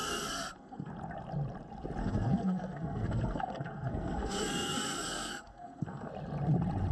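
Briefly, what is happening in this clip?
Scuba diver breathing underwater through a regulator.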